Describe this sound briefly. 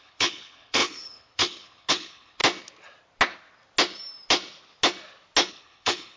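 A 16-ounce claw hammer driving an 8-inch steel log spike into a wooden beam through a pilot hole.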